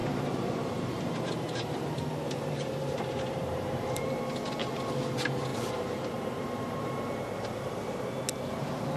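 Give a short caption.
Inside the cab of a Volvo FH16 660 truck on the move: the big straight-six diesel running over steady road noise, its note drifting up and down.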